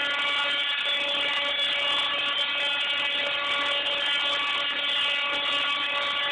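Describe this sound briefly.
Tesla coil discharging with a loud, steady, harsh buzz at one pitch.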